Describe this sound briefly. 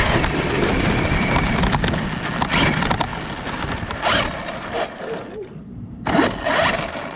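Traxxas Sledge RC monster truck on a 4S battery driving across a lawn while towing a push lawnmower, with motor and drivetrain whine, the mower's engine running, and grass and leaves thrown up. The noise surges and eases as the truck speeds up and slows.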